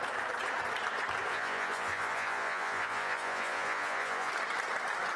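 Crowd applauding steadily in a basketball arena, a tribute applause while play is deliberately held up.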